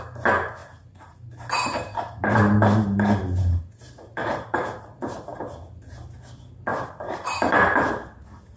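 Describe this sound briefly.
Stone pestle grinding dry cracker biscuits in a stone mortar (cobek).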